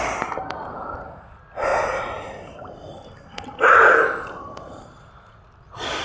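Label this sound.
breathing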